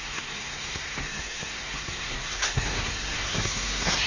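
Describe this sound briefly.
Battery-powered Plarail toy trains running on plastic track: a steady motor and wheel noise with a few sharp plastic clicks and knocks.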